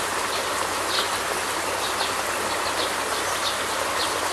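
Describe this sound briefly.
Small stream running over branches and debris: a steady rush of water with frequent short, high plinks of water drops.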